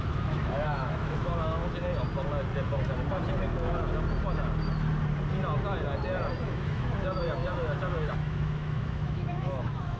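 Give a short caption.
Busy market ambience: a steady low rumble under the chatter of many background voices.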